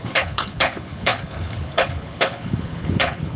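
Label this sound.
metal tapping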